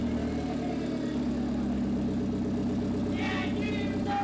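Hyundai Genesis Coupe 2.0T's big-turbo four-cylinder engine idling steadily just after being started, with its exhaust not hooked up. A person's voice is heard briefly near the end.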